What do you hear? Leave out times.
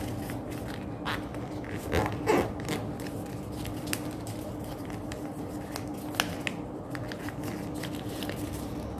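Paper being folded and creased by hand on a plastic-covered table: scattered rustles, crinkles and soft taps, over a faint steady low hum.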